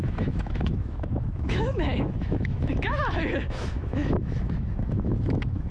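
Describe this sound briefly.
Hoofbeats of a horse moving fast along a grass track, with heavy wind rumble on the rider-mounted camera's microphone.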